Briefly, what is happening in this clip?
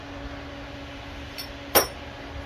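Scattered light clicks and taps of hands handling the plastic covers and parts of a lawn mower engine.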